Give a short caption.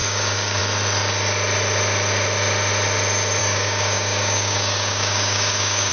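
Saab 9-3 diesel engine running steadily at raised revs, about 2000 rpm, with its intake hose open while water-based carbon cleaner is sprayed into the intake ahead of the turbo: a decarbonising treatment for an exhaust gas recirculation (EGR) fault.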